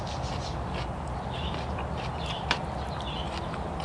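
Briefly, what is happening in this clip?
A person chewing crisp raw vegetables and long-bean salad close to the microphone, with many small, scattered crunches, clicks and smacks over a steady background hiss.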